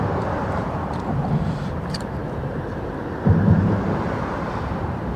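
Steady rumble of road traffic crossing a causeway bridge, with a brief louder low swell about three and a half seconds in.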